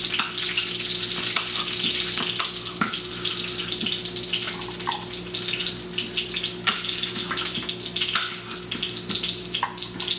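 Italian sausage sizzling as it browns in a frying pan, a steady hiss. A knife makes irregular clicks and taps on a cutting board as it slices red pepper, over a low steady hum.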